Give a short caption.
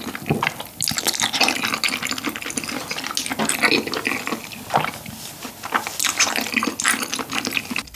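Close-miked eating of chewy Chinese flat glass noodles in spicy tteokbokki sauce.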